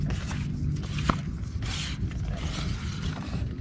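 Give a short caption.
Rustling and scraping handling noise from a fishing pole and gear being moved about.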